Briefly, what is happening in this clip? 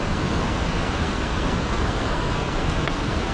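A steady, even rushing noise.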